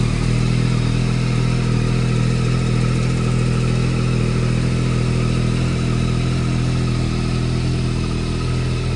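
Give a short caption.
Yamaha Tracer 9 GT's three-cylinder crossplane-crank engine idling steadily just after being started.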